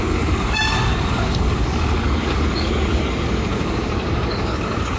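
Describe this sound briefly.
Heavy-loaded multi-axle lorry's diesel engine running steadily as it pulls round a hairpin bend, a low drone.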